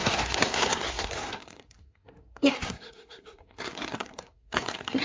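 Clear plastic bags crinkling and rustling as a cat shifts about on them, in bursts, with a short louder sound about two and a half seconds in.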